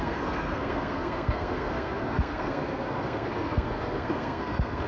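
Train hauled by the steam locomotive Norfolk & Western 611 rolling across a trestle: a steady rumble of wheels on rail, with short low thuds every second or so.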